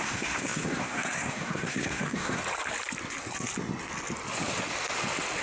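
Wind buffeting the microphone over small waves washing onto a sandy shore, with scattered short crackles of water.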